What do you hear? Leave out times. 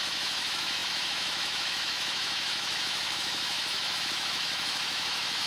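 Band sawmill running, its blade sawing lengthwise through a trembesi (rain tree) log with a loud, steady machine noise.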